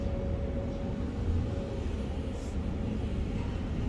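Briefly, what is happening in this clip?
Volvo EC480EL excavator's diesel engine and hydraulics running steadily through a dump, swing and dig cycle, heard from inside the cab, with a steady whine over the engine drone.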